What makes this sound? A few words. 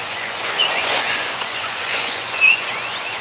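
bird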